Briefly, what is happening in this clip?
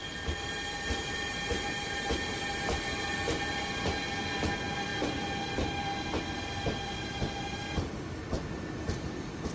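A train passing close by and moving away.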